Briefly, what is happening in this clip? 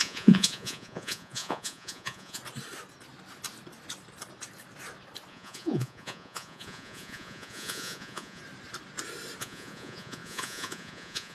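Someone eating dumplings close to the microphone: a dense run of chewing and lip-smacking clicks.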